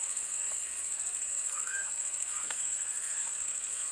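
A steady, high-pitched insect drone, like a cicada chorus, fills the roadside forest air at an even level. A few short, faint bird chirps sound near the middle.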